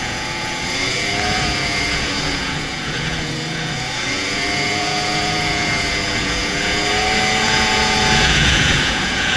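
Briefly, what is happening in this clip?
Arctic Cat snowmobile engine running on the move, its pitch rising and falling again and again as the throttle is worked.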